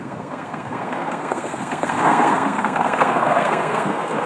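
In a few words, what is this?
dogs eating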